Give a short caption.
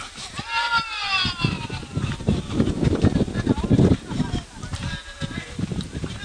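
A distant voice calls out in one long cry falling in pitch, with a fainter call later, over a low, uneven rumble.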